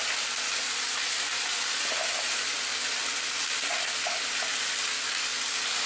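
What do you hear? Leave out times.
Shredded cabbage and carrots sizzling in hot oil in a frying pan as they are stirred, with scattered small clicks.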